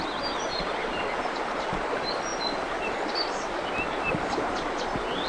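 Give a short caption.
Steady outdoor background hiss with many short, high bird chirps and whistles scattered through it from several birds.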